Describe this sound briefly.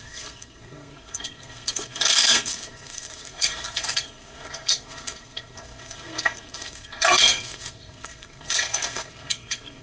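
Scattered metallic clinks and clanks of steel woven wire fence and a steel bar being handled while the fence is unhooked and the stretching bar fitted.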